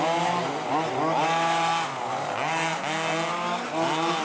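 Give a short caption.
Several radio-controlled model racing cars lapping together, their small engines revving up and down so the pitch rises and falls constantly as they accelerate and brake around the cones.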